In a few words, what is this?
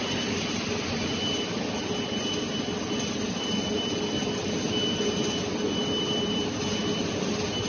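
welding robot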